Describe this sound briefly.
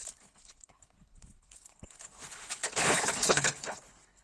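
Ballast stones clinking and rattling as they are gathered by hand into a woven plastic sack, with the sack's plastic rustling.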